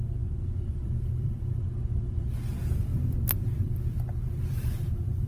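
Steady low rumble inside a car cabin, with one sharp click about three seconds in and a few faint brief rustles.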